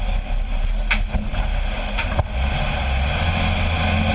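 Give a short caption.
Jeep Wrangler LJ Rubicon driving on pavement, heard from under the front axle: a loud, steady rumble of tyres, road and drivetrain that wavers in level.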